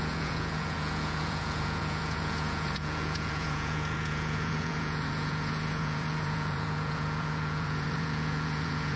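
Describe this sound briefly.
Irus Deltrak 2.5 tracked slope mower running steadily under load, its engine holding one constant pitch while the front flail mulcher shreds tall grass, with scattered light ticks.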